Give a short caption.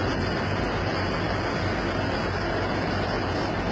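Steady loud drone of a vessel's engine and machinery with a low hum, mixed with rushing wind noise on the microphone.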